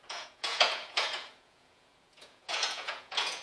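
A control lever on a John Deere 185 lawn tractor worked back and forth through its newly fitted plastic bezel: short sliding, clacking strokes, three in a quick group and three more about a second later.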